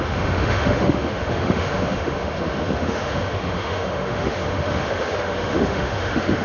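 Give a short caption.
Caterpillar crawler bulldozer's diesel engine running steadily under load as the blade pushes dirt.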